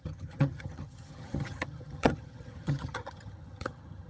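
A car door being opened and someone climbing out of the car: a series of clicks and thumps, the loudest about half a second in.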